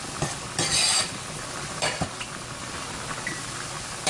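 Sliced onions shallow-frying in oil in a stainless steel saucepan, sizzling steadily, while a metal spoon stirs them. The spoon scrapes the pan about a second in and clinks against it around two seconds and near the end. The onions are almost ready, close to golden.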